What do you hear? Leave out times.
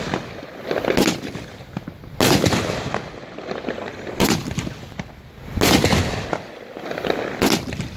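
A 'Sammy the Bull' consumer firework cake from Black Market Fireworks firing shot after shot.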